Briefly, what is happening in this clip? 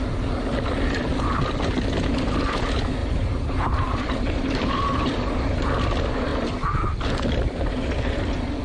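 Mountain bike descending a dirt trail, recorded on a handlebar-mounted camera: continuous tyre rumble and wind on the microphone, with a steady hum, short high squeaks and a few sharp knocks.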